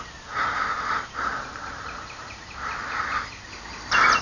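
Slow, close breathing picked up by a head-mounted microphone, in soft hissy breaths every second or so. About four seconds in, a bird starts chirping in a quick repeated series.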